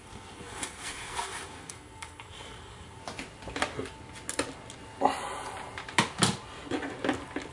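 Handling around a plastic tub full of brine and ice while a thermometer probe is put in: irregular light clicks and knocks, about one a second, with a few louder knocks in the second half.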